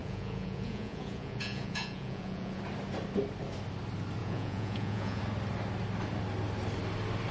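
A steady low hum, with a few light clinks of a spoon against a bowl about one and a half seconds in.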